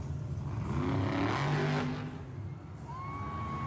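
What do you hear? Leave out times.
Monster truck's supercharged engine revving hard.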